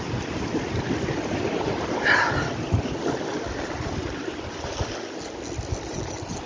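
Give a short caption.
Sea swell surging and washing over shoreline rocks, with wind buffeting the microphone.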